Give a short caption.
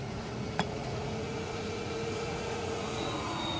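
Electric RC model P-47 Razorback warbird flying past. Its motor and propeller give a faint, steady whine that grows a little louder and slides slowly down in pitch as it comes through.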